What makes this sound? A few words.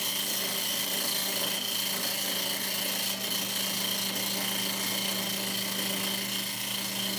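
wood lathe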